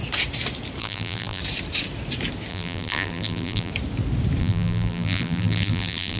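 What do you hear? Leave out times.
Mostly quiet woods: a faint low rumble with a few small, soft clicks and light rustles scattered through it.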